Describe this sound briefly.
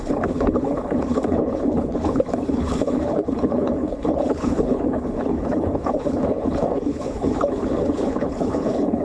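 Sea water rushing and lapping steadily against a fishing kayak's hull, with some wind on the microphone.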